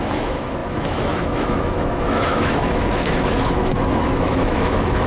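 Low steady room noise with faint rustling of an elastic emergency trauma dressing being wrapped around a forearm.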